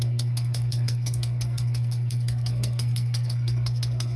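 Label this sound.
sieve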